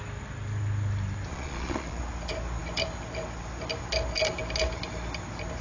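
Socket ratchet clicking in short, irregular runs as it loosens a bolt on the electric motor of an air compressor.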